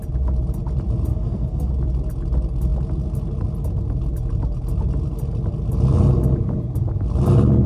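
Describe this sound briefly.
A heavy vehicle's engine running with a steady low rumble.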